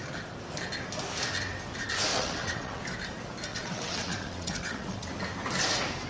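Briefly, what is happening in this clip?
Steel bicycle spokes clinking and scraping as they are threaded by hand through the holes of a rear hub's flange while lacing a wheel. There are several short metallic scrapes over a steady low hum.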